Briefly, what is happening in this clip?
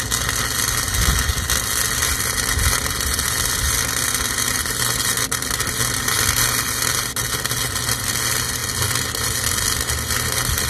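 Electric arc welder laying a bead on the steel ball-hitch mount.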